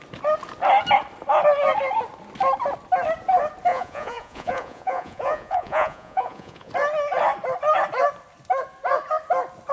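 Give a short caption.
Pack of beagles baying as they run a rabbit's track, a rapid stream of short, overlapping barks from several hounds.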